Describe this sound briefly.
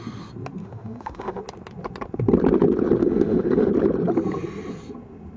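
Scuba diver breathing through a regulator underwater.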